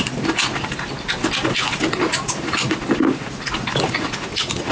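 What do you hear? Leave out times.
Close-miked eating sounds: crisp bites and wet chewing of watermelon and enoki mushrooms in red sauce, full of sharp irregular clicks and crackles.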